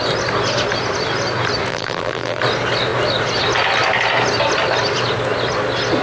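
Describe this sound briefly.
House sparrows chirping in short, repeated notes.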